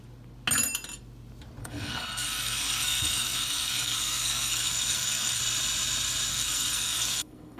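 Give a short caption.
Kitchen tap running.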